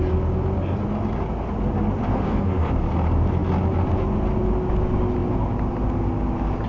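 Inside a moving Scania OmniCity bus: its diesel engine drones low and steady under road noise, with a few faint rattles.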